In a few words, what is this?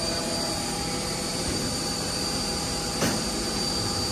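machine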